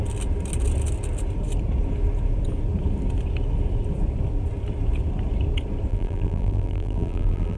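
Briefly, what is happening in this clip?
Passenger train running at speed: a steady low rumble of the carriage and its wheels on the rails, heard at the carriage window.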